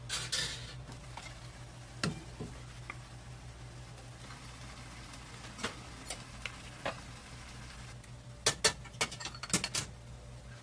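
Scattered clinks and scrapes of serving tongs and spoons against plates and steel side-dish trays while food is dished out, over a steady low kitchen hum. A louder steady rushing noise starts suddenly near the end.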